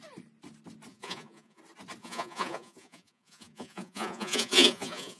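Footsteps and shuffling on old wooden loft floorboards, a scatter of knocks and scuffs that grows loudest about four seconds in as the walker comes close. A brief falling creak sounds right at the start.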